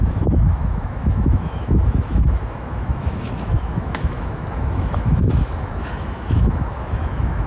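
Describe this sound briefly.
Low wind rumble on the microphone.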